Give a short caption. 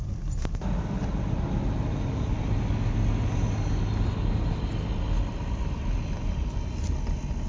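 Road and engine noise inside a car's cabin moving slowly, at about 10 mph, on an icy highway: a steady low rumble with short hissing swishes now and then.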